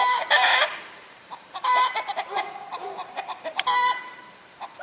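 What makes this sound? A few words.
chicken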